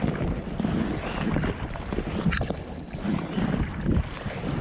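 Water sloshing and slapping against an inflatable Alpacka packraft on choppy water, with wind on the microphone and a sharp knock about two and a half seconds in.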